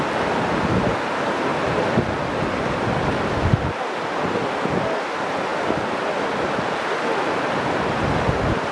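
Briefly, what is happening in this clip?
River water rushing steadily over a low concrete weir step, a continuous even rush of flowing water.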